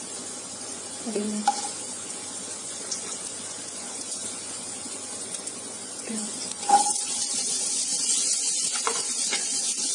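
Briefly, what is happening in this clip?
Hot oil sizzling in a kadhai as cumin seeds, garlic, ginger and green chillies fry.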